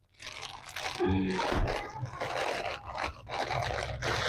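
Clear plastic garment packets crinkling and rustling in irregular bursts as folded cotton suits are handled and shifted on a table.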